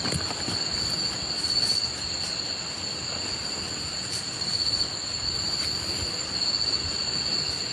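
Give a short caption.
A chorus of crickets trilling steadily at two high pitches, with faint rustling of hands and clothing close by.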